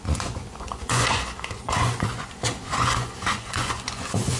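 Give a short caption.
A flat pry tool scraping and levering along the seam of a screwless plastic remote-control case, with irregular sharp clicks and scrapes of plastic on plastic as the snap-fit halves are forced apart.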